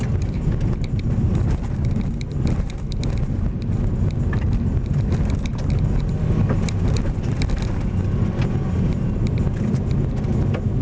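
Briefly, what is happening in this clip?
Car driving along a gravel road: steady low engine and tyre rumble, with many small clicks from gravel crunching and flicking up under the car.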